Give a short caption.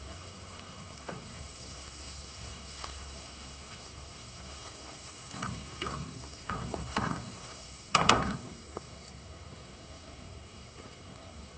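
Butter sizzling in a stainless steel saucepan as flour is stirred in with a spoon to make a roux, with a steady hiss under clusters of scraping and knocking of the spoon against the pan.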